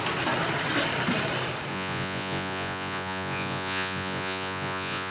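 Coconut batter sizzling as it is ladled into the hot cups of a num krok pan, a steady crackling hiss.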